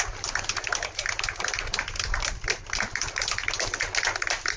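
Scattered hand clapping from a small group of spectators: quick, uneven claps that overlap.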